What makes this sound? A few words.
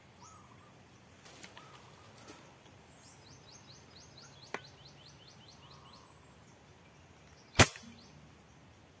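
air rifle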